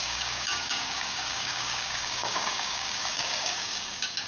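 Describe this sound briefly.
Cubes of elephant foot yam sizzling in hot deep-frying oil, a steady hiss, with a few light clicks of a wire spider skimmer against the pan as the partly fried pieces are lifted out.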